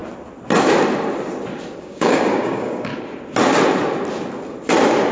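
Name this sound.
tennis ball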